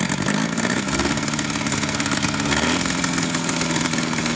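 A 1974 Polaris Electra snowmobile's 340 cc air-cooled two-cylinder two-stroke engine running loud. Its pitch climbs sharply about two and a half seconds in as it revs up, then holds steady at the faster speed.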